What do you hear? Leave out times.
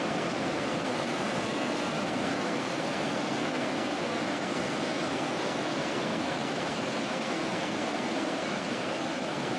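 Pacific surf breaking on a sandy beach: a steady, unbroken rush of waves and foam, with no single crash standing out.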